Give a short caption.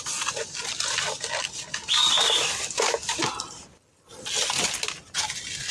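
Rustling and scraping of a bamboo tube trap being handled on muddy ground among dry leaves and grass.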